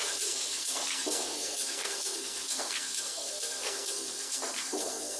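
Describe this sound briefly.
Techno track in a breakdown.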